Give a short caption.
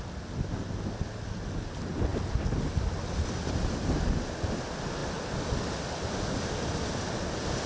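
Wind buffeting the microphone over the steady rush of rough surf breaking.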